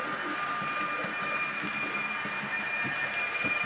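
H0 model of an ÖBB Rh 1116 electric locomotive running on the layout: a steady motor whine with a thin high tone, plus light clicks of wheels over the track, growing a little louder as it approaches.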